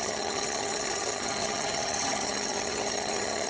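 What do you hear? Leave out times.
Metalworking machine tool running steadily, its motor giving a constant hum with several steady tones.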